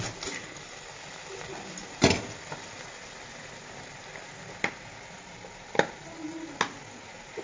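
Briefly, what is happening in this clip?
Metal spatula stirring lotus-root slices and potatoes in a metal kadai, with scattered scrapes and knocks against the pan over the sizzle of the curry frying.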